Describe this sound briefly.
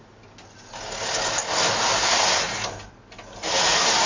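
Knitting machine carriage pushed across the needle bed, knitting rows of plain stockinette.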